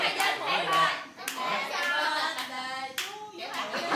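Hand clapping in a steady beat, about two claps a second, with voices over it.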